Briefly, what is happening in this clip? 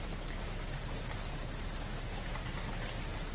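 Steady, high-pitched insect chorus that does not let up.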